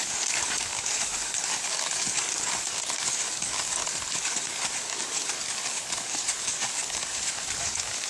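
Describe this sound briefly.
Hoofbeats of an American Quarter Horse gelding moving slowly on arena sand, as scattered light clicks over a steady high hiss.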